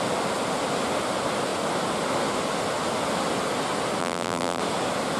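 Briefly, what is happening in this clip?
Mountain waterfall rushing steadily, a constant wash of falling water.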